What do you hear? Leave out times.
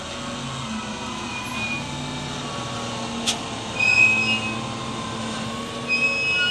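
Wheel loader's diesel engine running steadily as it lifts big bags with a jib attachment.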